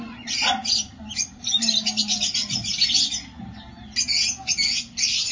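Lovebirds giving harsh, raspy chattering squawks in repeated bursts, with a short lull about three and a half seconds in.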